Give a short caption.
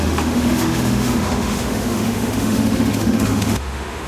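Water trickling and splashing as a wet hank of cotton warp threads is worked in a bucket of water, wetting it to break up and wash out the starch.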